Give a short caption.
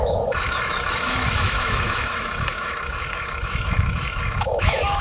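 Radio-controlled excavator's electric motors whining steadily as the boom swings and lifts, with a low rumble underneath.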